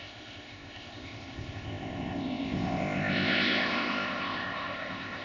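Steady multi-tone hum of a quadcopter drone's propellers, with a passing vehicle swelling up, loudest about three and a half seconds in, then fading away.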